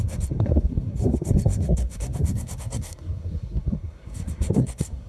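Oversized plastic push-in clip on an electric motor mount's wiring-harness connector being forced into a hole in the factory bracket: spells of rapid rasping and scraping of plastic, with handling noise. The clip is too big for the hole and goes in only with hard pushing.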